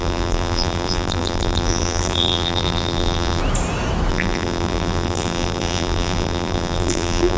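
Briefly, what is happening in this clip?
Forest ambience: several birds chirping, with short high falling calls and a quick trill, over a steady low rumble.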